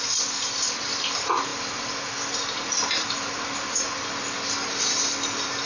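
Freshly added chopped onions sizzling and crackling in hot oil in a non-stick pan, with a single sharp knock about one and a half seconds in. The sizzle eases slightly near the end.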